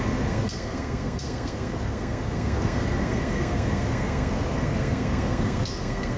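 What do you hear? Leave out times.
Steady mechanical hum and rumble of running machinery.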